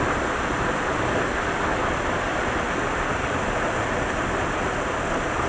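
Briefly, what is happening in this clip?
A steady rushing hiss with no pattern or pitch.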